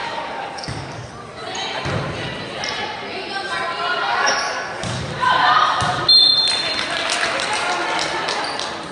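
Volleyball being struck several times during a rally in an echoing gymnasium, under spectators' voices. A referee's whistle blows briefly just before six seconds in, the loudest sound, ending the rally.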